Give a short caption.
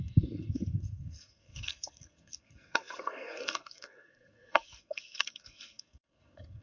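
Food being served from steel cooking pots onto a paper plate: a spatula and ladle knocking sharply against the pot rims a few times, with scraping and rustling as rice and dal are scooped out.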